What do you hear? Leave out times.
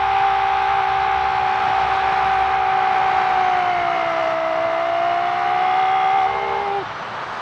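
Football commentator's goal cry.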